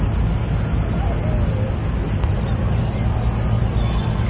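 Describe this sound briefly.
Outdoor rural ambience: a steady high-pitched drone over a low rumble.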